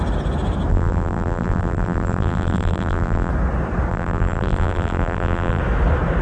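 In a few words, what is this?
vehicle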